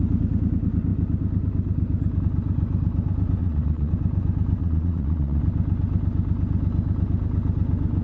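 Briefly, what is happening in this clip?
Triumph Scrambler 1200 XC's 1200 cc parallel-twin engine heard from the saddle, with five short bursts of throttle as it moves off at low speed in slow traffic.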